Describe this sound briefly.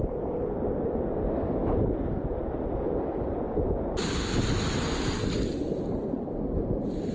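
Whitewater rapids rushing and splashing around a kayak, with water and wind buffeting the camera microphone.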